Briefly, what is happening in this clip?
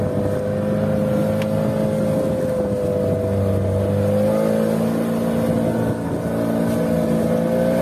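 Fishing boat's motor running steadily under way.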